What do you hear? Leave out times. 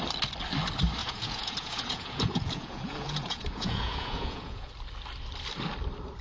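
Water splashing and sloshing around a small fishing boat, over a steady low rumble of wind on the microphone, with scattered knocks and clicks throughout.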